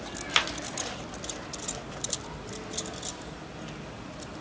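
Knife cutting jackfruit: scattered light clicks and taps, a couple a second, thinning out after about three seconds.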